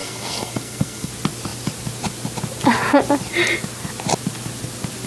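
Old dog lapping water fast from a bowl: a quick series of short wet clicks, about three or four a second, with one louder, pitched, wavering sound about two and a half seconds in.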